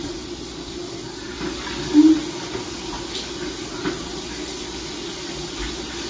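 Shower running behind a glass door: a steady spray of water. A brief, louder low tone sounds about one and a half seconds in.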